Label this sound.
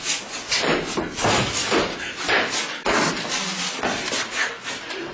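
footsteps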